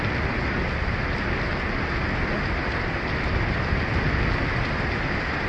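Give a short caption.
Heavy rain beating steadily on a vehicle's roof and windshield, heard from inside the vehicle.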